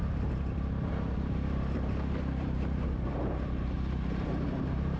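Motor scooter engine running steadily at low speed over a rough dirt track, under a rough hiss of tyre and wind noise.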